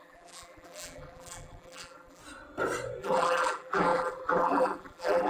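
A spatula scraping and stirring dry rice flour and powdered sugar in a nonstick frying pan: soft rasping strokes that start about halfway through and come about twice a second.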